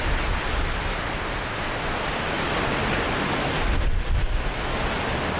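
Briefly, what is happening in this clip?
Steady rush of Lake Superior surf and wind.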